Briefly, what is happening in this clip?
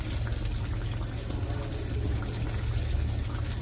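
Pieces of tongue fish frying in hot oil in a pan over a wood fire, sizzling steadily.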